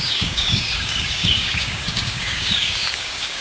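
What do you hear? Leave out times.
A large flock of birds gathered before migration, many calling at once in a dense, continuous chirping chorus.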